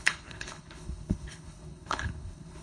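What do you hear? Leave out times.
A diamond-painting tool-kit pouch being handled and opened, crinkling and rustling, with small plastic tools clicking as they are set down on a wooden desktop.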